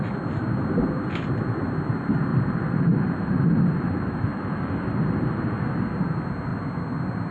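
Stormy outdoor noise: wind on the microphone with a low, uneven rumble that swells about two and a half seconds in.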